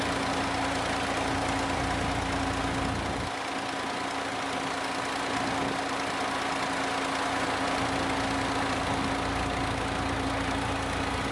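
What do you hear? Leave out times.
Diesel tractor engine running at a steady speed under load, turning its PTO shaft to drive two tubewell pumps through large pulleys and flat belts, with a constant steady hum.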